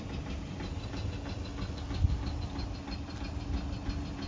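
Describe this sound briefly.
Toyota 1KD-FTV 3.0-litre four-cylinder turbo-diesel idling steadily with diesel clatter while an induction decarbon cleaner is fed through its intake.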